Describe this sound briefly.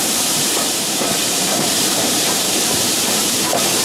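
Steady running noise of a steam-hauled train heard from an open carriage window.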